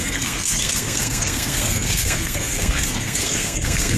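Indistinct voices of people nearby and scattered footsteps on pavement, over a steady low rumble of outdoor background noise.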